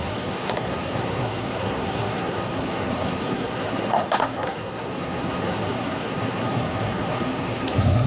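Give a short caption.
Pork belly slices with garlic sizzling in oil in a wok.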